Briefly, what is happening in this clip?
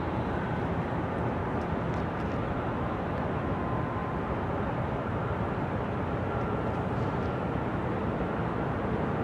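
KLW NZE15B genset diesel locomotive running steadily as it moves through the rail yard.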